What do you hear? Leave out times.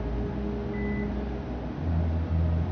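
Steady low hum of room noise, a constant mechanical drone with no speech over it.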